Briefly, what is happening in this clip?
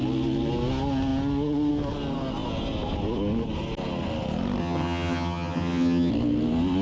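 Yamaha YZ250 two-stroke motocross bike's engine, heard close up from on board while being ridden. Its revs climb and drop again and again as the rider accelerates, shifts and backs off through the corners.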